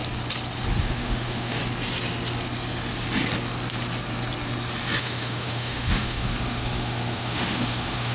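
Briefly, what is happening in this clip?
Bacon frying in a pan on a gas grill's side burner, with burgers cooking over open flames beside it: a steady sizzle with a few faint pops.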